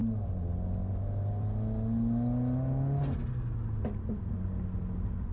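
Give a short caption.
2021 Subaru WRX's turbocharged flat-four engine heard from inside the cabin over steady road rumble, pulling through the gears.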